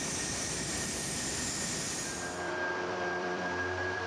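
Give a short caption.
Spray rig running with a loud, steady hiss while the floor coating is sprayed.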